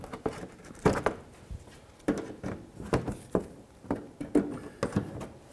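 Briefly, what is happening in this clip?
Plastic push clips being gripped with cutters and pulled out of a 2004 Buick LeSabre's plastic lower splash shield: irregular sharp clicks, snaps and light knocks of plastic and metal tool.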